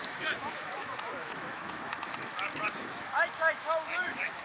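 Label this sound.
shouting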